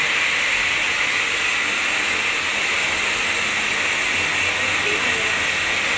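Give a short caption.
Handheld hair dryer running steadily, a loud even hiss of blown air.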